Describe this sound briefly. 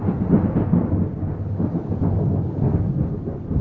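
Thunder rolling after a nearby lightning strike.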